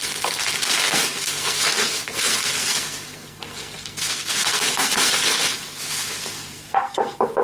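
Bubble wrap crinkling and rustling as it is pulled off an upright vacuum cleaner, in two spells of handling, with a few short sharp clicks near the end.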